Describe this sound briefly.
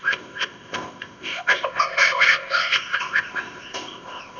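Laughter in quick rhythmic bursts, with stretches of wavering higher-pitched sound.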